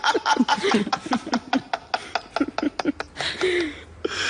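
Hearty laughter in quick repeated bursts from being tickled, thinning out after about two seconds into breathy gasps near the end.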